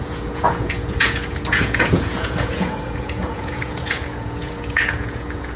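Puppies' claws and paws clicking and scuffling on a tile floor as they play, in scattered short taps, the sharpest about four and a half seconds in. A faint steady hum sits underneath.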